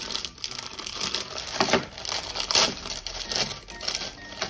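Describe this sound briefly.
Thin clear plastic bag crinkling and rustling as hands open it and handle the paper leaflets inside. Irregular rustles.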